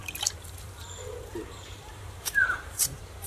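Water splashing and dripping as a hand works in a metal bucket of water, with several sharp clicks and knocks, more of them in the second half.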